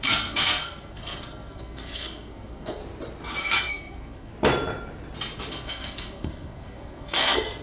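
Metal barbell spring clip and small iron change plates clanking and clinking as weight is stripped off the end of a barbell and set on the floor. Sharp clanks come about half a second in, midway and near the end, with lighter clinks between them.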